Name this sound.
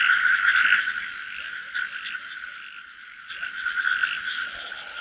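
frogs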